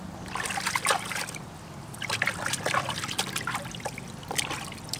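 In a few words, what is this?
water splashing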